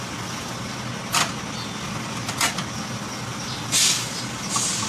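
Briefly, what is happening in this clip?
Hand tools and metal engine parts of a Honda GX110 small engine clicking, tapping and knocking during bench assembly.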